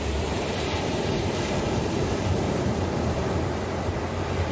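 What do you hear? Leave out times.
Ocean surf breaking and washing up onto a sandy beach.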